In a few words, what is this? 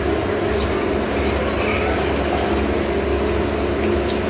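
ladle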